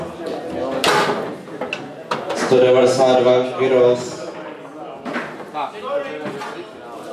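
Sharp knocks and clacks of the ball and plastic players on a Rosengart foosball table during a rally, the loudest about half a second in, over people talking in a large hall, with one loud voice near the middle.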